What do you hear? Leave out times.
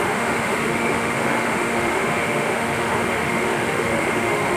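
Steady drone of heat-treatment shop machinery: an even rushing noise with a constant low hum and a thin high whine.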